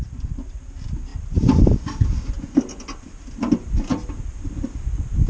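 Thin metal diverter plate being bent back and forth by hand: irregular flexing, creaking and knocking of the sheet metal, with a few short sharp strokes.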